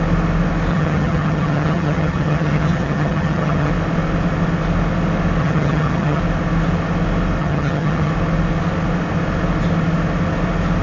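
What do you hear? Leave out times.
Tofaş Şahin car engine idling steadily with the alternator just refitted and its belt back on.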